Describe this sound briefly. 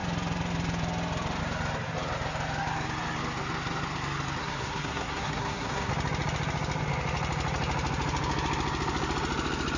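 Single-cylinder diesel engine of a công nông two-wheel tractor running under load with a fast, even chugging as it drags its cart through deep mud.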